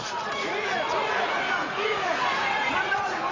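Boxing arena crowd: many voices shouting and talking over one another at a steady, loud level.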